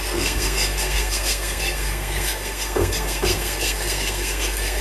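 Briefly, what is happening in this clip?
A spoon stirring and scraping around the bottom of a saucepan of custard cream, a faint steady rasping in even strokes.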